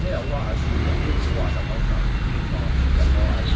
Vendors, breakfast, Bird call, Traffic sound, Binaural recordings, Sony PCM D100+ Soundman OKM II